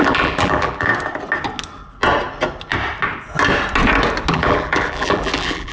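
Irregular clicks, knocks and rubbing of gear being handled and repositioned, with a short lull about one and a half seconds in.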